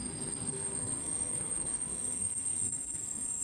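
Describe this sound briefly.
České dráhy passenger coaches rolling past along a station platform.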